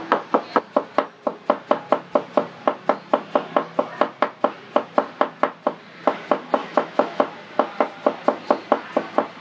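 Knife rapidly slicing an onion into thin slivers on a wooden cutting board: a steady run of sharp, even chops, about four or five a second, which stops near the end.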